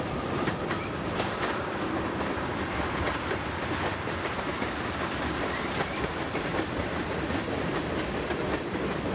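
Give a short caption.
Freight cars of a mixed freight train rolling past close by: a steady rumble and clatter of steel wheels over the rail joints.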